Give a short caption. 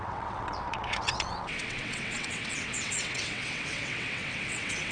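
Outdoor ambience.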